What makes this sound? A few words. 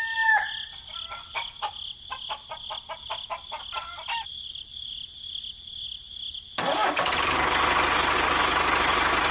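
rooster, engine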